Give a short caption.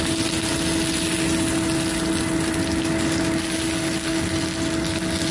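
Beef and bell-pepper kebabs sizzling steadily on a hot, oiled ridged grill plate, a continuous crackling fry. A steady low hum runs underneath.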